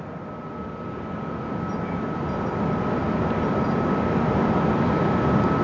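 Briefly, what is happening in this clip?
Steady low diesel engine rumble of a harbour tug towing a barge across the water.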